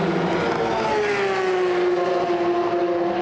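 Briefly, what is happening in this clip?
Endurance race cars' engines at high revs, several running at once. Their pitch slides down again and again, with some step changes, as cars pass or lift and shift down.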